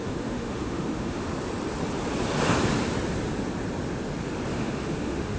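Small surf waves breaking and washing up a sandy beach in a steady rush of foamy hiss, swelling briefly louder about halfway through.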